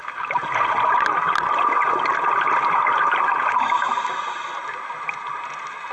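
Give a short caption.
Scuba diver breathing through a regulator underwater.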